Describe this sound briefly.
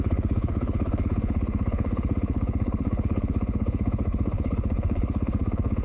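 Honda CRF450R's single-cylinder four-stroke engine idling steadily.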